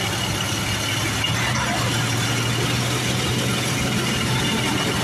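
Toyota Fortuner's engine idling steadily, left running for the automatic transmission's fluid level check. Two short clicks come about one and a half seconds in.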